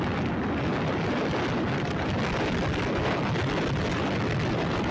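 Wind rushing over the microphone of a moving motorbike, steady and loud throughout.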